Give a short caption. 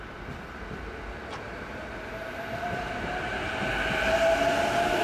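JR Freight EH500 electric locomotive hauling a container freight train, approaching and growing steadily louder.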